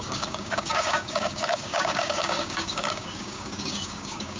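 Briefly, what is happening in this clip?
Gummy bears shaken out of a plastic bottle onto a stainless-steel tray.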